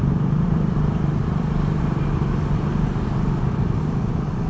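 Honda PCX 160 scooter's single-cylinder engine running with a steady hum at low speed in traffic, under low wind and road noise.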